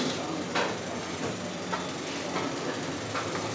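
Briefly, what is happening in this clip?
Metal ladle scraping and knocking against a large metal kadai, a few irregular clanks, while chana dal and cashews fry in hot oil with a steady sizzle underneath.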